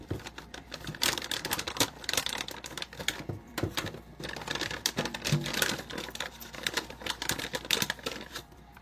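Plastic pouch of powdered goat milk crinkling and rustling as it is handled and opened, a rapid, irregular run of crackles with brief lulls.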